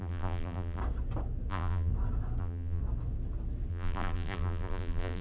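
Scattered light clicks and clacks in two clusters, one in the first couple of seconds and another about four seconds in, over a steady low room hum: plastic VEX IQ risers being picked up and set down on the field.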